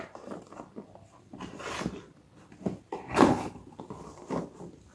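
A cardboard product box being opened and its contents handled: irregular rustling and scraping, with sharper scrapes about two seconds and three and a half seconds in.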